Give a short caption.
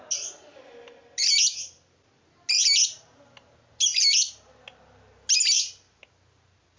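A Fischer's lovebird calling.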